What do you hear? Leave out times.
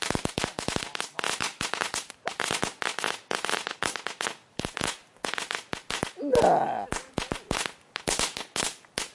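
Ground firework crackling.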